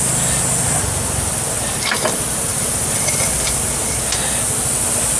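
A few light clinks of copper scrap being handled and dropped into a small crucible, the sharpest about one and a half seconds in, over a steady hiss.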